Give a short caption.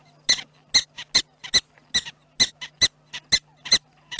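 Black-tailed prairie dog barking.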